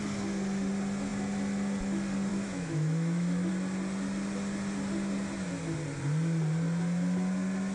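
Lada Niva's four-cylinder engine held at high revs under heavy load while climbing out of a muddy trench. Its note sags briefly about two and a half seconds in and again about five and a half seconds in, each time picking back up.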